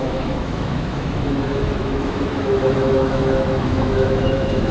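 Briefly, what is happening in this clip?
Street traffic: a motor vehicle's engine running close by.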